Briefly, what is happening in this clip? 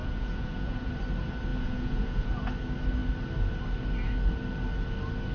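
Cabin noise inside a Boeing 737-700 taxiing: a steady low rumble from its CFM56 jet engines at low power, with a few steady whining tones over it.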